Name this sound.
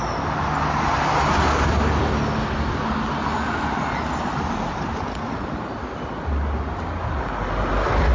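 road traffic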